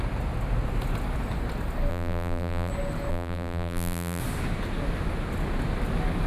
Nanjing E. Rd., Taipei City - Walking on the road
Walking on the road, Traffic Sound, Noon break